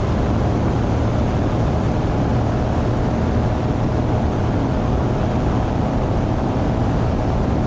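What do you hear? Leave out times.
Van's RV-9A light aircraft in flight: its piston engine and propeller drone steadily, under heavy wind rush on the outside-mounted camera.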